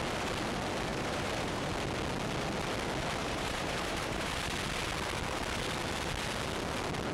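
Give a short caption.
Racing kart engine running at speed, heard onboard, with its note rising and falling. It is loud and heavily mixed with wind rushing over the microphone.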